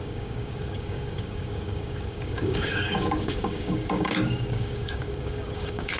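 A metal hand tool working on a water heater's Honeywell gas valve: scraping and rattling of metal on metal, then two sharp clanks, one a little past four seconds in and one about six seconds in.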